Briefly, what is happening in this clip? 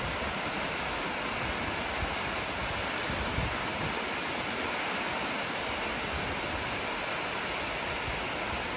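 Steady rushing of a tall waterfall falling down a rock cliff: an even, unbroken roar of white water.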